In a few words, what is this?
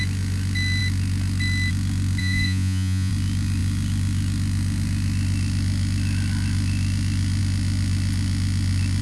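car engine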